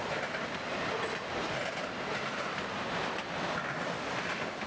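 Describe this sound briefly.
Autorack cars of a freight train rolling past at speed, making a loud, steady noise with a continuous clatter of steel wheels over the rail joints and the diamond crossing.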